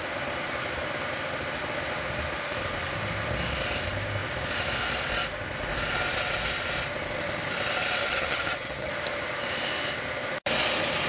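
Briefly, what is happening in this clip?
Wood lathe running steadily while a turning chisel cuts into the spinning wooden blank: a scraping hiss that swells and fades as the tool is pressed in and eased off, over the steady hum of the lathe.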